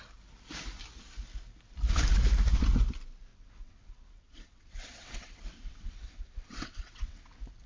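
Badger cubs moving about in straw bedding, rustling and shuffling, with one louder low rumbling burst lasting about a second a little before the middle.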